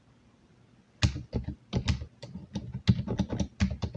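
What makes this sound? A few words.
computer keyboard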